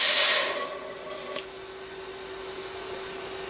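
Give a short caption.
Arc welding on steel.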